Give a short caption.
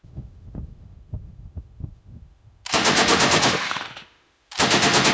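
Bren light machine gun firing about eleven bursts of automatic fire.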